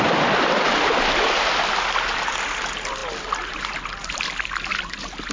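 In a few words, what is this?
surf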